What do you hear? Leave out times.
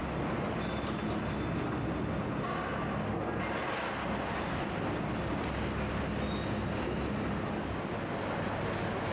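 Long-reach demolition excavator working: diesel engine running under load while its demolition tool crunches and grinds concrete rubble, with occasional short metal squeals.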